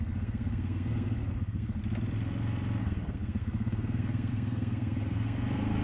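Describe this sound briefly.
Off-road vehicle engine driving a muddy trail, its pitch rising and falling with the throttle.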